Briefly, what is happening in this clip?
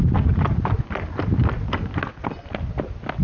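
Hoofbeats of a ridden horse on a packed dirt lane, the horse coming up at a brisk pace, passing close and moving away.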